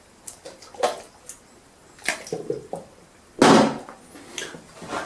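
Plastic film developing tank full of C-41 developer being tilted by hand for agitation, with small knocks and faint liquid sounds, then one loud thump about three and a half seconds in as the tank is set back down in the plastic tray.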